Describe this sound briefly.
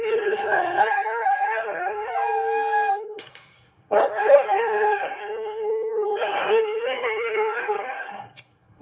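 A dog howling along with a bamboo bansuri flute playing long held notes, the howls and the flute overlapping.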